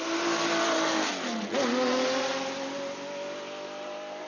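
Porsche 917K's air-cooled flat-12 race engine passing close under power. Its pitch falls sharply about one and a half seconds in, then climbs steadily as the car pulls away.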